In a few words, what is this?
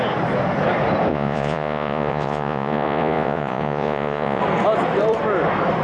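jet airliner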